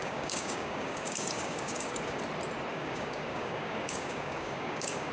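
Climbing gear clinking: about five short, sharp metallic clicks at irregular intervals over a steady background hiss.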